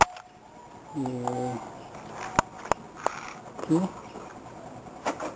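The ignition key switch of a Yamaha T135 moped being turned, giving a few sharp mechanical clicks in the middle of the stretch. A few more clicks come at the start.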